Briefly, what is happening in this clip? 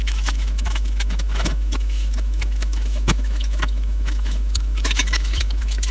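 Scattered small clicks and ticks of a hand screwdriver, screws and a rear panel being handled during assembly.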